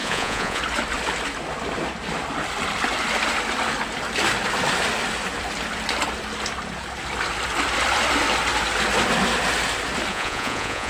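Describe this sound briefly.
Sea water washing and lapping against a rocky shore: a continuous surf wash that swells and ebbs.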